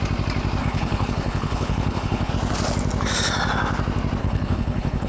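Kawasaki Ninja 250 engine idling steadily at a standstill, its exhaust pulses coming in an even, rapid beat. A brief rustling hiss about two and a half seconds in.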